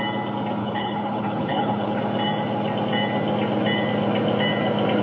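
Diesel passenger locomotive running with a steady engine drone while a bell rings at an even beat, a little more than once a second. The sound grows gradually louder as the train approaches.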